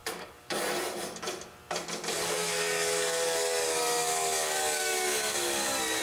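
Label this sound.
fuel pump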